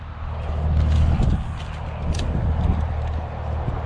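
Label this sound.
wind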